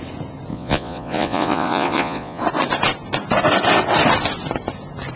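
Kershaw Scallion pocket knife blade drawn through cardboard: several short scraping cuts, the loudest about four seconds in.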